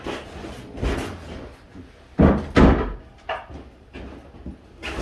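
A two-stroke expansion chamber (tuned exhaust pipe) being put down on a workbench: two solid knocks about half a second apart midway, with smaller clicks and rustling around them.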